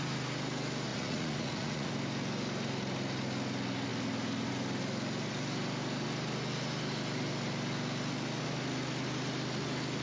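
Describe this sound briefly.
Wood-Mizer LT15 portable band sawmill running at full throttle while its band blade saws a slab from a hard maple log.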